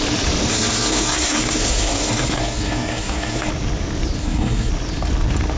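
Outdoor noise on a handheld camera's microphone as it moves along a grassy dirt trail: a steady rumble and hiss, a faint low hum, and a few light ticks about one and a half to three and a half seconds in.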